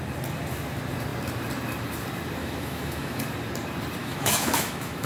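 A steady low mechanical hum, with a short scrape about four seconds in and another near the end as a metal dough scraper cuts dough on the table.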